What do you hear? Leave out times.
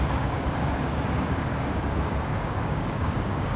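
Freight train of autorack cars rolling past: a steady rumble of steel wheels on rail.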